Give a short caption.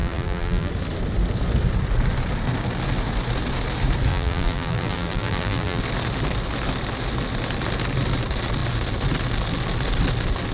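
Heavy rain on a car's roof and windscreen, heard from inside the moving car, over a steady low rumble of engine and tyres on the wet road.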